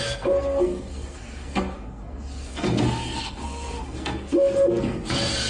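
Electric automatic booklet maker working through a cycle. A steady motor hum with paper-feed hiss runs, then stops, and is followed by a string of knocks and clunks from the stapling and folding mechanism with quieter gaps between them. The motor hum starts again near the end.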